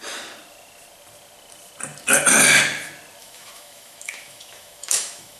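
A man's breathing and throat noises as he reacts to the burn of a very hot pepper: a short breath near the start, a loud rough throat-clearing about two seconds in, and a short sharp breath near the end.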